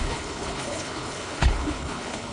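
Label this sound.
pickaxe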